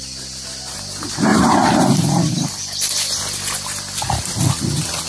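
An animal vocalizing: one loud, rough call lasting about a second just after the start, then two short calls near the end.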